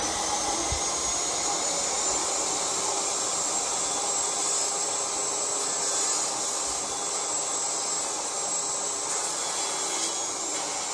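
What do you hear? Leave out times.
Table saw running.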